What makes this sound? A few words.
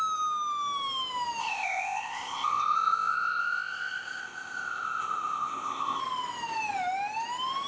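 siren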